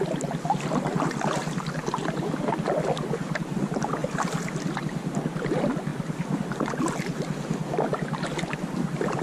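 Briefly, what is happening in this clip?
Paddle strokes in a small paddled boat on a river: irregular splashing and dripping of water at each stroke, over a steady low hum.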